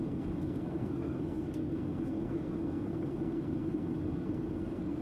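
Steady cabin drone of a Boeing 737-800 in flight, heard from a window seat by the wing. It is the CFM56-7B turbofans together with airflow over the fuselage: a constant low hum with rumble beneath, unchanging throughout.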